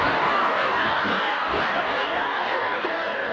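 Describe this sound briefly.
Sitcom studio audience laughing in one long, steady wave of many voices.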